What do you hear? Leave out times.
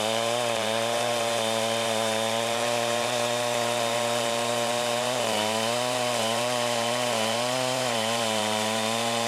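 Holzfforma G372XT 71cc two-stroke chainsaw, a clone of the Husqvarna 372 X-Torq, cutting through a log at full throttle. It revs up as the cut begins.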